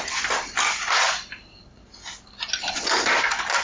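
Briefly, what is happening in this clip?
Hard plastic clicks and rattling as the chrome bezel of a Mercedes-Benz E-Class LED headlight is unclipped and pulled from the housing.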